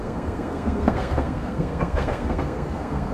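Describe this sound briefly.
Narrow-gauge steam train's open carriage running along the rails, its wheels clattering over the rail joints.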